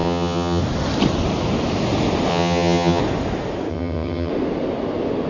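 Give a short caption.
Ocean surf breaking and washing up the sand close by, with wind buffeting the microphone.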